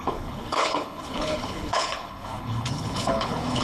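Sharp metallic clanks of steel plate armour and weapons striking during close-quarters armoured-combat sparring, four hits with the two loudest about a second apart, followed by a low steady rumble.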